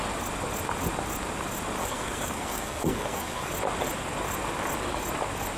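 Insects chirping faintly in a steady, quick repeating pattern over a steady background hiss, broken by a few sharp clicks, the loudest near the start and about two and a half seconds in.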